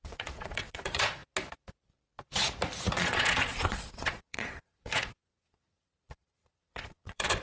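Paper tags and craft tools being handled on a work surface: scattered clicks and taps, with a longer stretch of paper rustling and scraping about two and a half seconds in.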